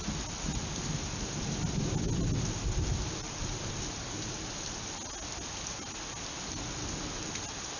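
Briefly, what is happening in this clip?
Heavy rain falling steadily on leaves and grass, with thunder rumbling low.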